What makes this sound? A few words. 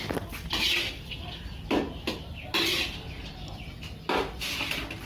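spatula and wok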